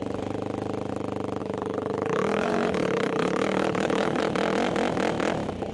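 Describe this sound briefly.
Kawasaki KFX 450R ATV's single-cylinder four-stroke engine being ridden hard, revving up and backing off again and again. Its pitch climbs several times.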